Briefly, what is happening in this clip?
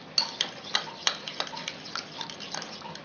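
A spoon stirring thick, wet raita (yogurt mixed with puréed bathua greens) in a glass bowl.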